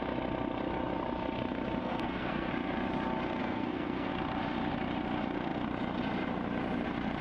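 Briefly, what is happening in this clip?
Eurocopter EC155 helicopter's twin turboshaft engines and main rotor running as it approaches and rolls along the runway on its wheels in a rolling landing.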